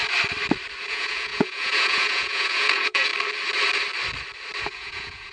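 Steady hiss of static from a spirit box, a radio sweeping through stations, with a few brief blips breaking through the noise.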